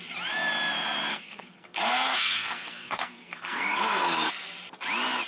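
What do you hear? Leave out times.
Corded electric drill run in about six short trigger bursts, each spinning up with a rising whine and winding back down, as it bores shallow counterbores into a wooden stool seat for the screw heads.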